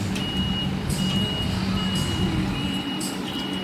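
Reversing alarm of a Scania P360 tractor unit beeping steadily, about five high beeps a little under a second apart, over the low running of its DC11 inline-six diesel engine as the truck backs up slowly.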